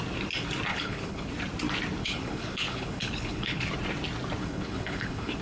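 Boiled crawfish shells cracking and snapping as they are twisted apart and peeled by hand: a string of short, sharp cracks, about nine, at uneven intervals.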